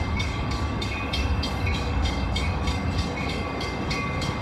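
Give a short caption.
An Amtrak shuttle train approaches with a steady low rumble.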